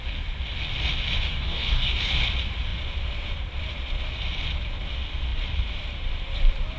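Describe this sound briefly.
Wind buffeting the microphone of a bicycle-mounted GoPro Hero 4 Silver while riding.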